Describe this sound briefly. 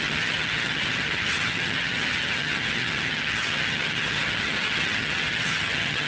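Steady hissing noise of running factory production-line machinery, even in level throughout.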